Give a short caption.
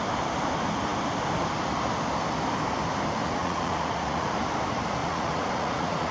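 Whitewater of a mountain creek rushing over granite slabs in cascades, a steady, unbroken rush of water.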